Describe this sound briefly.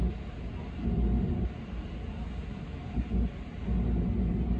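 JR 313-series electric train running through a tunnel, heard from inside the car: a loud, steady rumble of wheels on rail and running gear.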